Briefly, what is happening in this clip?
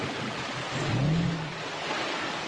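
Rushing stream water as an SUV wades through the crossing.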